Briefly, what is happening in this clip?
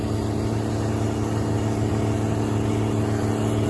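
An engine running at a steady speed with an even, unchanging hum, as in harvest work.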